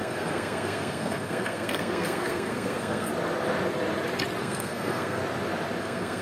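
Steady outdoor background noise, with a few faint light clicks of wooden easel planks being handled.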